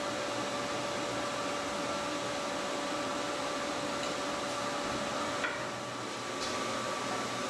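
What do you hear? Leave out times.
Steady whoosh of a forge's air blower with a thin motor whine.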